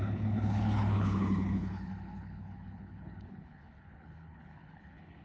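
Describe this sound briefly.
Passing road traffic on a wet street.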